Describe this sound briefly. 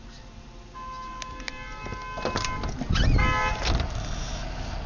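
School bus horn sounding.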